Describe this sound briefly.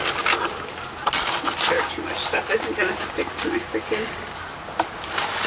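Footsteps crunching over dry leaves and debris: an irregular scatter of sharp crackles and clicks.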